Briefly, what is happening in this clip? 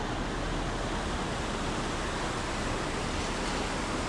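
Fast mountain stream rushing and cascading over rocks close by: a loud, steady rush of water.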